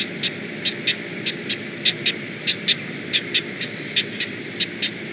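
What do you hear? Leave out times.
Great blue heron nestlings' begging calls, heard faintly.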